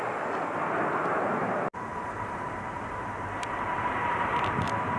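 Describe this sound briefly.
Jet engine rumble of a four-engine Airbus A340 climbing away.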